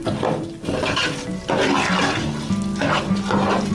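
Raw rice frying in hot oil in a pot, sizzling as it is stirred in repeated scraping strokes about twice a second: the rice is being browned in the oil before the tomato purée goes in, as for Mexican red rice.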